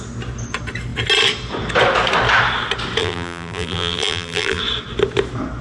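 Steel brake plates and friction discs of an excavator final drive's parking brake clinking as they are set onto their splines in the housing: a few sharp metal clicks, the loudest about one and a half seconds in, with a short scraping rub.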